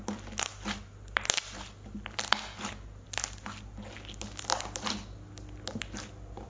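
Thick clear-and-clay slime being stretched, folded and squeezed by hand, giving a dense, irregular crackling and popping as trapped air bursts: the slime's sizzly texture.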